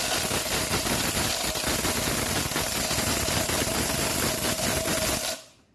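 Vision Jiyo+ 850 W blender grinding hard pieces of dry turmeric root in its stainless-steel jar: a steady motor whine under the rattle and clatter of the pieces against blades and jar. It is switched off and cuts out about five and a half seconds in.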